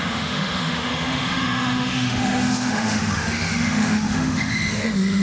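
Engines of historic racing cars running hard at speed, with more than one engine note overlapping as the cars race past. The sound gets a little louder near the end.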